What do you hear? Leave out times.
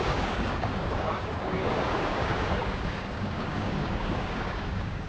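Wind buffeting the microphone and water rushing past a fishing boat's hull, with the boat's engine running steadily underneath.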